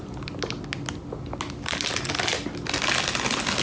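A shiny plastic snack bag of Twix Unwrapped Bites crinkling as it is handled, faint at first and then a run of crinkling from about two seconds in.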